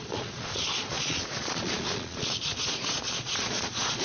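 Hands mixing and rubbing salt and spices into raw lamb for the marinade: faint, irregular rustling strokes with a few soft clicks.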